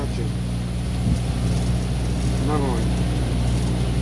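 Pontoon boat's outboard motor running at a steady cruising speed, an even low hum over a constant rushing noise, with a faint voice briefly about three seconds in.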